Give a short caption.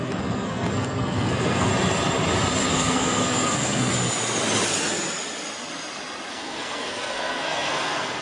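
A Dash 8-400 twin-turboprop airliner on landing approach passes low overhead, its propeller drone and engine whine building to a peak.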